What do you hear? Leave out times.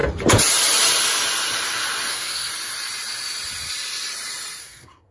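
Air ride suspension on a 1973 Chevy C20 airing out.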